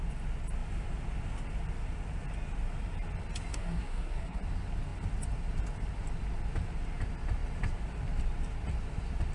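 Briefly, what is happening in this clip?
Steady engine and road rumble heard from inside a moving vehicle in traffic.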